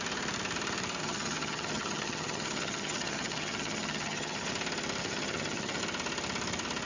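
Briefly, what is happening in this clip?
Impact wrench hammering continuously on a subframe bolt through a long socket extension: a steady, rapid rattle of blows while the bolt is being broken loose.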